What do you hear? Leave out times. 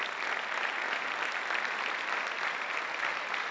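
Concert audience applauding steadily, a dense patter of many hands clapping.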